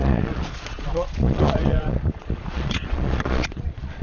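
Brief snatches of voices over rustling, scuffing handling noise and low wind rumble on a body-worn microphone while people climb over a wire fence. Two sharp clicks come near the end.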